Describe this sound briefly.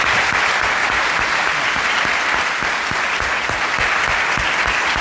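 A large audience applauding steadily, many hands clapping at once.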